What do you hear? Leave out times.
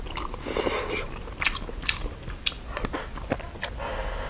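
Close-miked eating of malatang.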